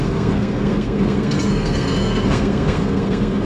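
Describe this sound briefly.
San Francisco cable car running uphill, the steady rumble and hum of the car on its rails and moving cable.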